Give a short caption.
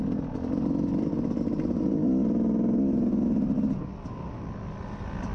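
Dirt bike engine running under changing throttle as it rides a trail.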